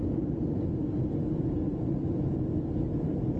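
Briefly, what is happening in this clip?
Steady, deep drone of a Boeing 737's engines and rushing air as heard inside the cabin in flight, even and unchanging.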